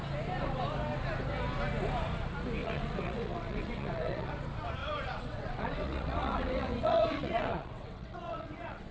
in the traditional market, vendors selling sound, traffic sound
Taoyuan City, Taiwan, 4 January 2018, 09:12